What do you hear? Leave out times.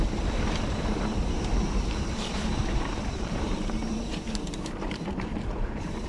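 Mountain bike ridden along a dirt trail: wind buffeting the camera microphone over a steady rumble of tyres and bike.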